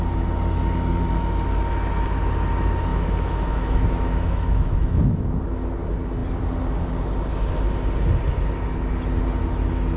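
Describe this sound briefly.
Steady engine drone with a constant high hum running through it.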